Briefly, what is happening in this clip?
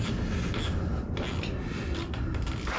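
Irregular clicking, rattling and scraping of metal parts as the exhaust silencer is fitted and fastened on a Suzuki RM65 dirt bike.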